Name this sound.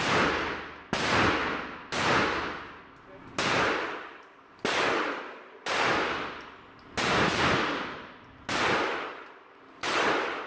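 pistol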